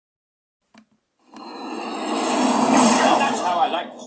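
Film soundtrack played from a screen and picked up by a phone: a loud roar of noise swells in from about one and a half seconds in, with a voice breaking through near the end.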